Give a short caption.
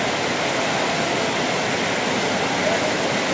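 Whitewater of a fast mountain stream rushing over boulders, a loud steady rush.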